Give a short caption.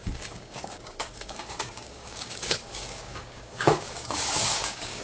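Trading cards being handled and set down on a desk.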